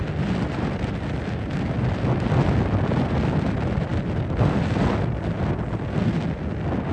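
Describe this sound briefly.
Wind buffeting the microphone: a steady rushing rumble that swells and eases in gusts, with no clear engine note.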